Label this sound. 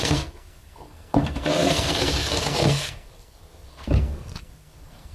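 trowel scraping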